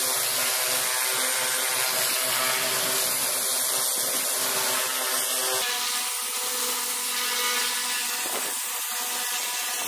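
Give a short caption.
High-pressure washer running steadily, its motor and pump humming under the hiss of the water jet. First a rotary surface cleaner runs over metal roof sheeting.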